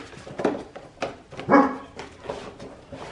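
A dog barking, about four short barks in the first two seconds, followed by a few fainter clicks.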